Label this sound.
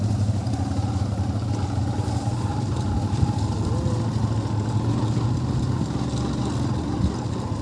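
motorcycle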